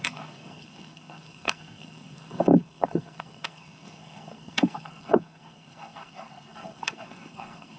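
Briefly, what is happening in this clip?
Two dogs play-fighting: scattered sharp knocks and scuffling.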